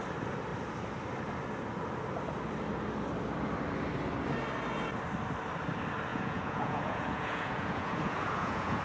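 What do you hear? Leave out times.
Road traffic on a multi-lane road.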